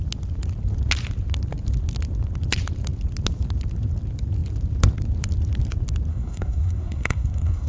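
Burning wood fire crackling: frequent sharp pops and snaps, a few of them louder, over a steady low rumble.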